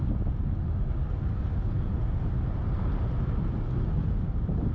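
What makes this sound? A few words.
electric bike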